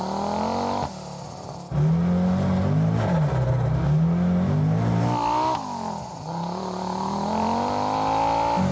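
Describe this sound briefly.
1983 Audi Quattro A2 Group B rally car's turbocharged inline-five engine revving hard, rising and falling again and again as the car is driven sideways on ice.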